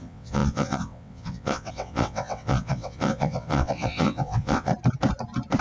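Typing on a computer keyboard: rapid, irregular key clicks that start about half a second in and go on steadily.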